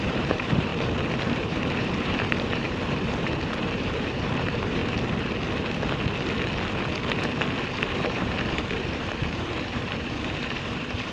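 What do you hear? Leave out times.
Mountain bike tyres rolling fast over a gravel road: a steady crunching hiss with many small crackles.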